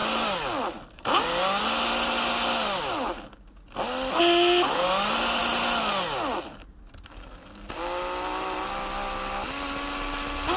electric drill various speeds
power, tool, machine